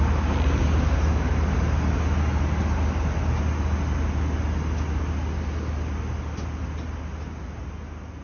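Steady airliner cabin noise, a constant low rumble with a hiss of airflow over it, fading out near the end.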